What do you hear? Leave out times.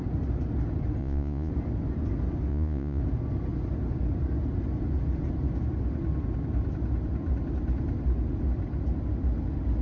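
Airbus A350-900 landing rollout heard from a window seat by the wing: a loud, steady rumble of the Rolls-Royce Trent XWB engines and the wheels on the runway.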